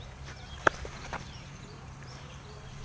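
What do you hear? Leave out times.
Outdoor roadside ambience.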